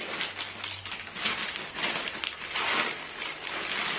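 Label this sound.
wrapping paper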